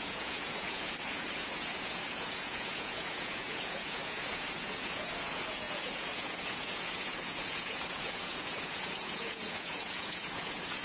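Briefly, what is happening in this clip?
Torrential rain pouring onto standing floodwater and wet concrete.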